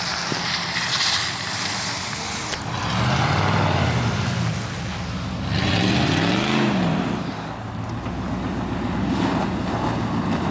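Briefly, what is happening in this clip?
Straight-piped 5.0-litre V8 of a 1988 Chevy pickup, running steadily as the truck drives past.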